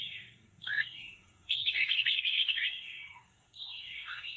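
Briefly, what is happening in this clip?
Red-whiskered bulbul singing.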